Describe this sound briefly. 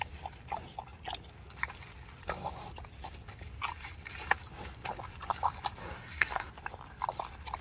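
Pot-bellied pig eating pumpkin pie out of a pie tin: irregular chewing, smacking and snuffling at the food.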